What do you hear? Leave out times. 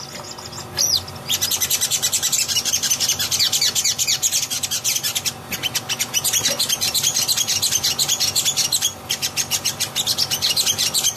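A caged sogon (sunbird) singing.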